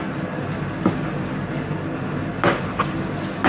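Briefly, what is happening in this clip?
Kitchen knife slicing through mushrooms and knocking on a plastic cutting board: five sharp knocks at uneven intervals, three of them louder.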